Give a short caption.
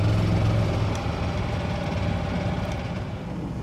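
Golf cart driving along a dirt path: a steady motor hum with rattle and wind noise.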